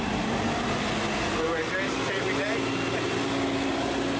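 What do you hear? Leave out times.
Loud, steady city street noise: a dense rushing hiss with a low, engine-like hum under it.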